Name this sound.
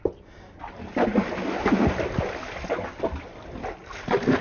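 horse splashing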